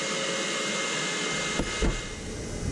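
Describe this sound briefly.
Steady airflow hiss in the cockpit of an ultralight sailplane in flight, with the variometer's audio tone gliding slowly up and down in pitch as the lift changes.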